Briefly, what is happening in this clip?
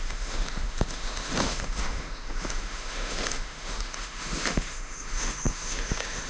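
Footsteps through grass and low scrub on a slope: an uneven run of soft steps and brushing as someone walks down the hillside.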